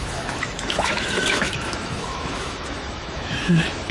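Water trickling and splashing as hands are washed over a plastic basin.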